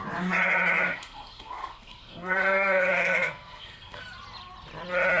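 A ewe bleating three times, low calls with the middle one the longest, calling for her newborn lambs.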